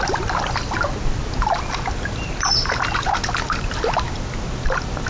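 Shallow river water trickling and sloshing around wading boots, with birds chirping and one short high whistle about midway.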